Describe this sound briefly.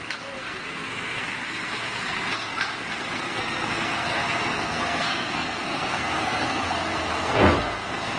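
Scania coach's diesel engine running as the bus drives past and away, with tyres hissing on wet pavement and people's voices around.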